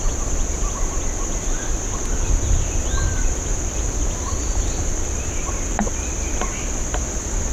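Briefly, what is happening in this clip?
Forest ambience: a steady high-pitched insect drone, with many short bird chirps and calls scattered over it and a low rumble underneath.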